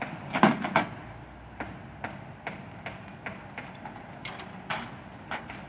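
A run of sharp knocks and clicks over a low steady engine hum, with a few loud knocks about half a second in and then single clicks roughly two a second.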